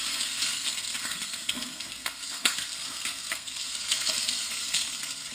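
Eggs frying with a steady sizzle in a hot pan as they are flipped, with a spatula clicking and scraping against the pan several times.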